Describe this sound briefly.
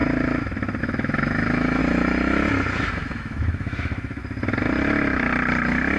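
An off-road vehicle's engine revving and labouring.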